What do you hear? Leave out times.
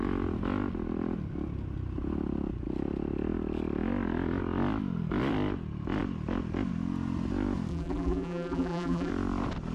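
Yamaha YZ250F four-stroke single-cylinder dirt bike engine being ridden hard.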